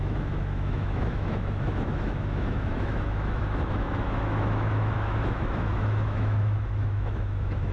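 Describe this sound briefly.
An engine running steadily, its low hum shifting in pitch a few times, with a rough rushing noise over it.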